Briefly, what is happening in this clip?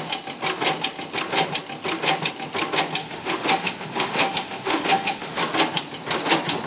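1903 40 hp Union stationary gas engine running, with a fast, even mechanical clatter.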